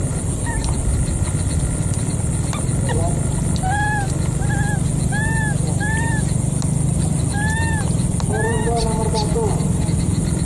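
Baby macaque crying: short, high, arched squeaks, singly and in quick pairs with pauses between, over a steady low rumble of background noise.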